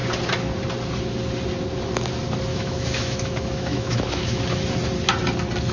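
Steady hum inside a stationary E657-series train car, its air conditioning and on-board electrical equipment running, with two faint held tones over a low rumble. A few faint clicks are heard.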